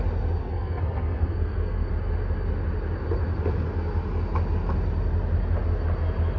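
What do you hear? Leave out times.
Diesel freight locomotive running with a steady low rumble as it moves slowly forward, growing a little louder as it comes closer.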